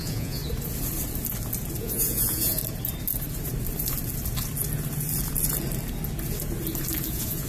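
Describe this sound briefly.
Pigeons pecking at feed on a concrete floor: faint, scattered taps and clicks over a low background hum.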